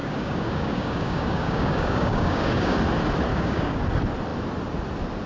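Ocean surf breaking and washing in, building to its loudest about halfway through and then easing, with wind buffeting the microphone.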